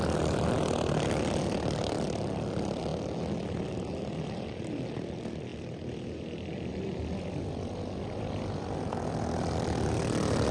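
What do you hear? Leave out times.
A pack of racing go-kart engines.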